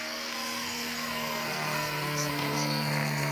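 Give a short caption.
Desert Aircraft DA-70 twin-cylinder two-stroke gasoline engine with a canister muffler, running steadily in a large RC plane flying overhead.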